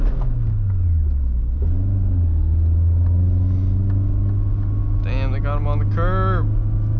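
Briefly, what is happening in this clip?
Nissan 240SX's four-cylinder engine, with an aftermarket exhaust, heard from inside the cabin while driving.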